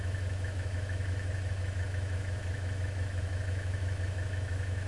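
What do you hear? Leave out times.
Off-road vehicle's engine idling steadily while the vehicle stands still, heard from inside the cabin as an even low hum.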